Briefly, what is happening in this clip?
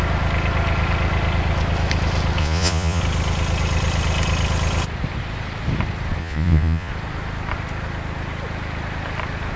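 A small digger's engine running at a steady speed, with a few faint knocks.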